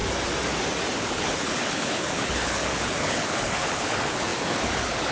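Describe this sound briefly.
Loud, steady rush of a river's whitewater rapids pouring over boulders.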